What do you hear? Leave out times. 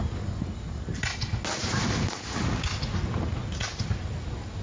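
Aerial fireworks shells bursting in quick succession.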